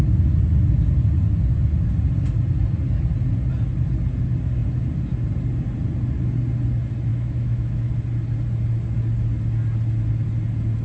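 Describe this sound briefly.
Cabin noise inside a taxiing Boeing 777-300ER.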